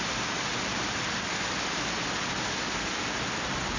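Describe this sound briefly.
Water of a small waterfall rushing over sandstone rock ledges: a steady, even rush of falling water that starts abruptly a moment in.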